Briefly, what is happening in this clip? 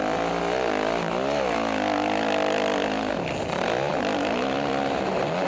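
Motocross dirt bike engine revving hard and dropping back again and again.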